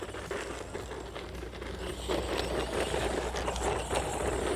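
HBX Vanguard 1/12-scale four-wheel-drive RC truck with a brushed motor driving over rough ground: a steady noisy rush of motor, gears and tyres with small clicks and scrapes. It gets louder about two seconds in.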